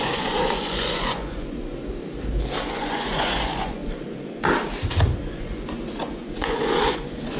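A blade scraping and smoothing wet filler across a plaster ceiling in a series of strokes, a few long and soft and a few short and sharp, as a second coat is spread over scrim tape.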